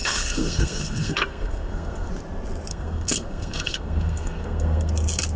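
A sheet of A4 paper torn by hand along a scored crease: a string of short, crisp rips and crackles, in two spells.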